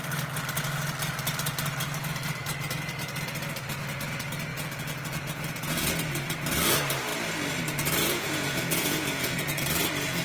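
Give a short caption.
Yamaha RD350 YPVS two-stroke parallel-twin engine, freshly rebuilt, running at a steady idle.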